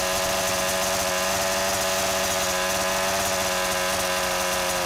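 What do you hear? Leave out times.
RCMAX 90cc two-stroke petrol engine of a large-scale HPI Baja RC buggy, heard close up, running loud and steady at high revs through its tuned exhaust pipe.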